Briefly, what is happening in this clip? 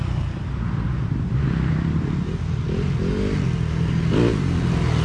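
Off-road dirt bike engines revving up and down as riders work through a wooded trail.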